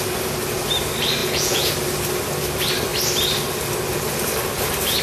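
Small birds chirping in the background: short, high calls in a few clusters, over a low steady hum.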